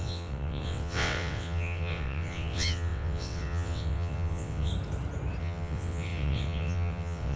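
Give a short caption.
Small wild birds chirping and calling on and off in short, scattered notes over a steady low rumble.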